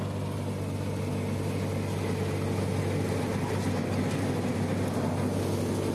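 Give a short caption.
Tractor-powered soybean thresher running steadily as soybean plants are fed through it, with the tractor's diesel engine holding a constant speed underneath.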